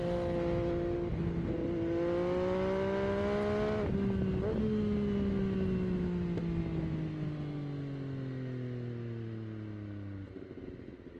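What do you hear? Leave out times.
2022 MV Agusta Dragster 800 RR's 798 cc inline-three engine breathing through a Fresco Trio Corse exhaust with its dB-killer fitted, heard from the rider's seat on the move.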